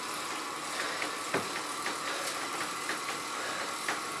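Bicycle turning on a CycleOps PowerBeam resistance trainer under hard pedaling: a steady whir with a whine from the tyre on the roller, faint regular ticks, and one sharper knock about one and a half seconds in.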